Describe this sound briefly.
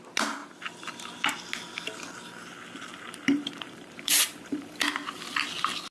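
Aluminium soda cans being handled and opened: a string of sharp clicks and cracks.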